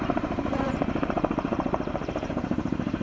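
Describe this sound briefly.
Helicopter overhead: a rapid, even thudding of the rotor that grows louder.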